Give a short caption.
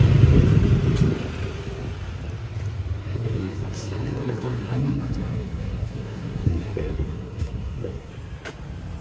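Motor scooter engines in a narrow alley.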